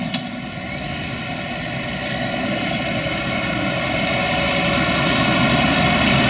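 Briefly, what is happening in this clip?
John Deere tractor's diesel engine running under load while pulling a plough through the soil.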